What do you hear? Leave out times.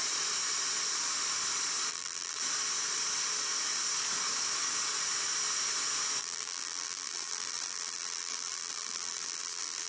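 Steady, high-pitched hiss of an Er,Cr:YSGG Waterlase dental laser working with its air-water spray during gum surgery.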